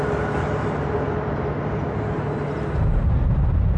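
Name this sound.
machinery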